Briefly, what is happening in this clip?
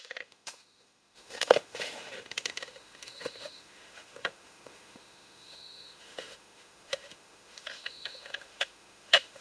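Sharp, irregular wooden clicks and taps as carved wooden trigger pieces are slid into and knocked against a bamboo-tube trap.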